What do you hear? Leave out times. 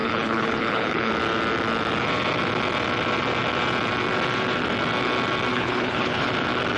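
Aircraft engine running steadily, a droning tone with strong overtones, whose pitch shifts several times as the aircraft flies.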